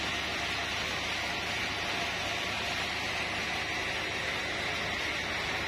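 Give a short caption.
Band sawmill machinery running with a steady mechanical drone and low hum.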